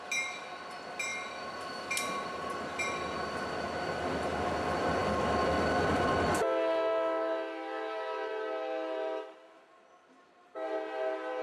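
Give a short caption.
Freight train hauled by CSX GP40PH-2 diesel locomotives approaching and passing close.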